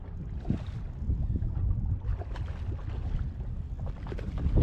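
Wind buffeting the microphone on an open boat, a steady low rumble, with a few brief knocks.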